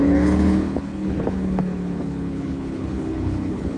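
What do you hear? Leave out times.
A 2017 Mustang GT's 5.0 Coyote V8, running through a Roush axle-back exhaust with a resonator-delete H-pipe, heard from inside the cabin while driving.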